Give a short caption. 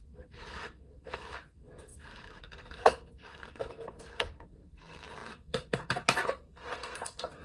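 Dry cornstarch being scooped with a spoon and chewed.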